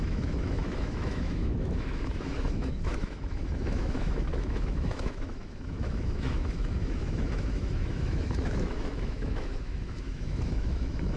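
Wind buffeting the microphone on a fast mountain-bike descent, over a steady low rumble of tyres on the dirt trail and the rattle of the bike, with sharp knocks from bumps now and then.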